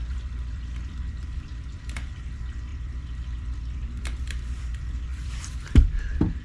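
Steady low hum with a few faint clicks, then a dull thump about six seconds in and two softer ones near the end, from needle-nose pliers being handled while crimping a wire terminal.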